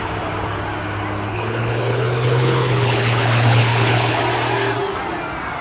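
School buses racing past at speed: a steady engine drone under hard throttle that swells with tyre and wind noise as a bus goes by close, then drops away sharply about five seconds in.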